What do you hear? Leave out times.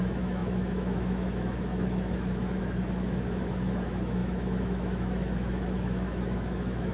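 A steady low hum over an even hiss, at a constant level throughout.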